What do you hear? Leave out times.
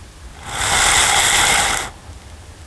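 Underwater camera and lead weight dragging over a shingle-and-shell seabed.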